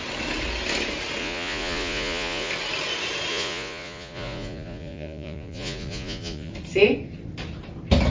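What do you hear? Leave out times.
Electric hand mixer running steadily as it beats whipped cream and condensed milk in a glass bowl.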